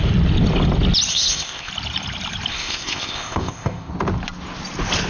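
A low rumble that cuts off abruptly about a second in, then a bird's short chirps and a few scattered light clicks.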